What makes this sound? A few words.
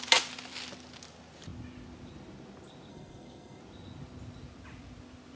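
camera handling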